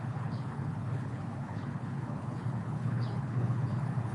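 A steady low hum, with a few faint, short, high bird chirps scattered through it.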